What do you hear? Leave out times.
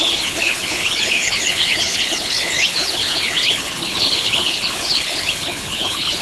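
Small birds chirping and twittering continuously, many short overlapping calls.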